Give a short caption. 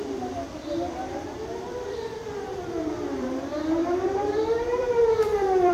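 Distant outdoor tornado warning sirens wailing in a monthly test.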